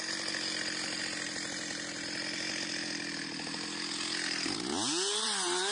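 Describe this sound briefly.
Stihl MS 361 two-stroke chainsaw cutting wood at high revs, its pitch wavering and dipping as the chain loads up in the cut.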